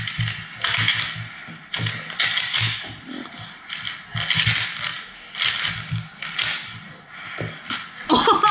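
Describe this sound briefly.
Speedcube being turned, its plastic layers clicking and clacking in short, irregular flurries.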